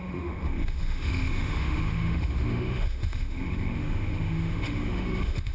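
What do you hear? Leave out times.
Single-turbo Toyota Supra heard from inside the cabin on a drag-strip pass.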